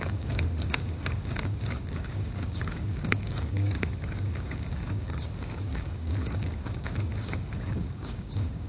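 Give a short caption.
A dog gnawing a bone.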